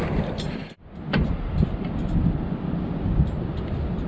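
Wind buffeting the microphone on an open sea cliff, a steady rough rush. It cuts out abruptly for a moment about a second in, followed by a single sharp click.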